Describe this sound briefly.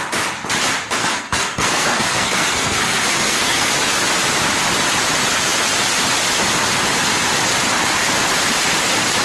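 A 2000-wala string of firecrackers going off.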